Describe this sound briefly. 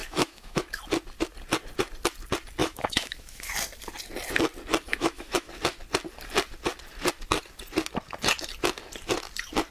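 Biting and chewing a slab of frozen matcha ice with a crushed-ice topping: a continuous stream of many quick, hard crunches.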